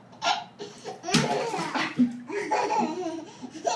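A toddler laughing in short bursts, with a longer stretch of laughter starting about one and a half seconds in.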